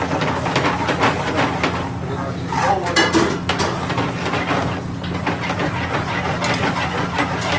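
Metal spoon scraping and clinking against a metal frying pan as yogurt is stirred into a korma sauce, with a cluster of sharper knocks about two and a half seconds in, over a steady low hum.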